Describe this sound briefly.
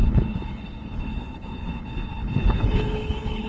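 Vehicle driving, heard from inside the cabin: steady engine and road rumble.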